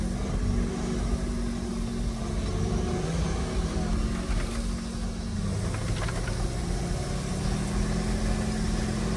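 Off-road vehicle's engine running at fairly steady revs while driving, its pitch wavering slightly in the middle.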